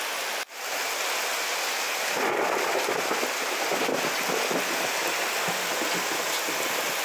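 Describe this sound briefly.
Heavy rain pouring steadily onto corrugated roofs during a thunderstorm.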